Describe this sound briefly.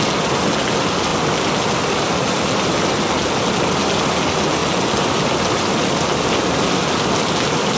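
Heavy rain falling steadily: an even, unbroken hiss that stays at the same level throughout.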